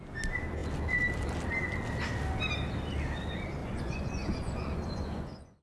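Birds chirping and whistling over a steady background hiss and low rumble, fading in at the start and fading out near the end.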